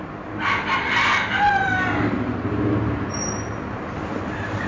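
A single loud animal call, about a second and a half long, its pitch falling at the end, over a steady low hum.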